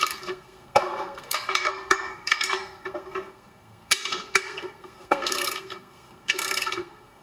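A 3/4-inch socket ratchet clicking in short bursts on each back-swing, about eight strokes, with a few sharp metal clinks, as a bolt is turned against an open-end wrench and tightened until snug.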